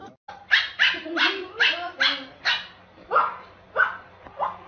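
Small puppy yapping: a quick run of short, high barks, about two a second, beginning about half a second in.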